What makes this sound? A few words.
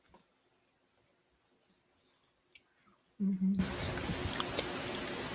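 computer mouse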